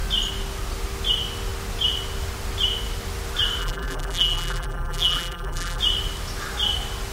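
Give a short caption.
Birdsong.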